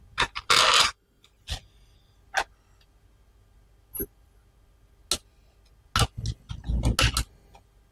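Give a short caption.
Small metal clicks and rattles of a bolt and nut being fitted by hand through a children's tricycle's front fork and wheel axle, coming at irregular intervals with quiet gaps between them.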